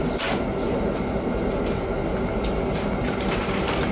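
Steady low background hum of a small room, with a short rustle about half a second in and a few faint ticks.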